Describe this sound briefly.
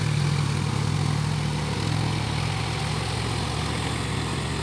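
John Deere tractor's diesel engine running steadily as the tractor drives on iron cage wheels through a flooded paddy field, puddling the mud.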